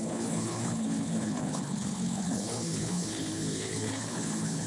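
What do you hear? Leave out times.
Motorcycle passing on the street, its engine revving.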